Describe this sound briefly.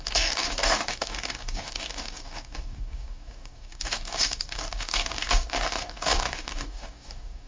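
Trading card pack wrappers being torn open and crinkled by hand, in a series of irregular tearing and crinkling bursts.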